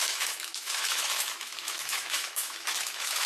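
Black plastic poly mailer bag crinkling and rustling in an irregular crackle as it is handled and cut open with scissors.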